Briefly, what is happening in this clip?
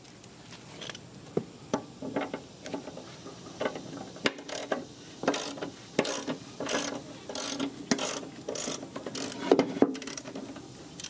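Ratchet wrench clicking and small metal parts clinking as a lawn mower blade's mounting bolt is loosened and removed.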